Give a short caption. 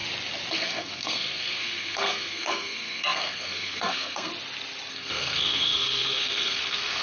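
Spiced mutton sizzling in a hot kadai as a spatula stirs it, with several sharp knocks of the spatula against the pan.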